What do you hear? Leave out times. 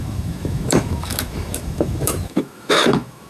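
Narrow steel tool scraping out the saw-cut channels in a wooden 2x2, in separate sharp strokes: several short ones.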